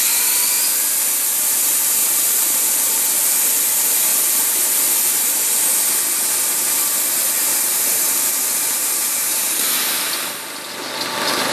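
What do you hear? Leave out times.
Accumulator blow moulding machine running with a steady mechanical noise.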